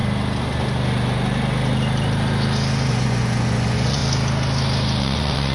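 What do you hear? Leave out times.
Craftsman lawn tractor engine running steadily as it drives, with a rushing haze of gravel under the tyres and the towed land plane.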